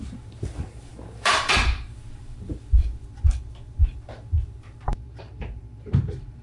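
Someone setting things down with a loud clatter about one and a half seconds in, then walking across the floor in steady footsteps, about two a second, to a door, with a sharp click near the end.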